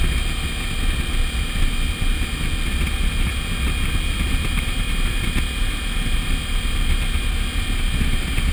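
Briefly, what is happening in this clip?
Steady wind rush over the microphone of a Suzuki V-Strom DL1000 cruising at a constant speed, under the even drone of its V-twin engine.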